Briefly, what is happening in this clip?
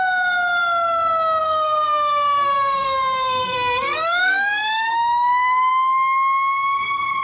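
Federal Q-style siren on a Spartan Metro Star fire engine, winding up quickly and coasting slowly down in long wails, four wind-ups in all.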